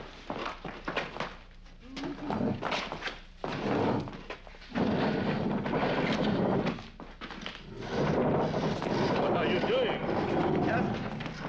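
Heavy furniture being shoved and dragged about on a hard floor: a run of knocks and thunks at first, then two long scraping drags.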